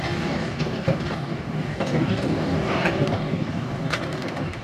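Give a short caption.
Steady low rumble with scattered clicks and knocks, heard from inside a sailing yacht's cabin while under way.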